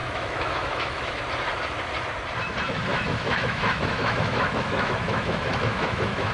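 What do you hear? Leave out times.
Baldwin 2-8-2 Mikado steam locomotive working a freight train past: steam exhaust and hiss, with the wheels of empty coal hopper cars clattering over the rail joints.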